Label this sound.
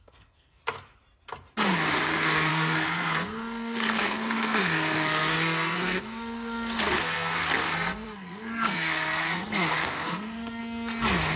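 immersion blender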